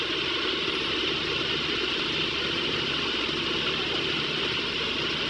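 Heavy truck engine running steadily at a constant pitch.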